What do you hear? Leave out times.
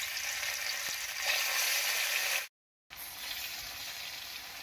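Chitol (clown knifefish) steaks frying in hot mustard oil.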